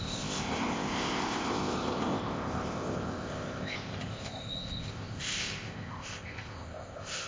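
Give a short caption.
A large road vehicle passing by.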